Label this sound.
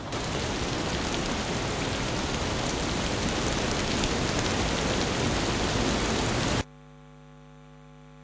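rain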